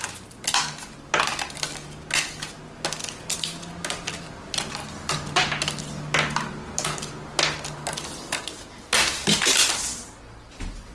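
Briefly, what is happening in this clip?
Playing cards being shuffled and slapped down on a wooden tabletop.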